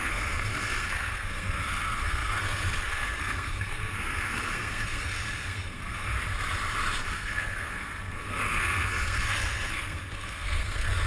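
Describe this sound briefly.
Skis hissing and scraping over packed snow on a downhill run, the scrape swelling and fading with the turns, over steady wind rumble on the camera's microphone.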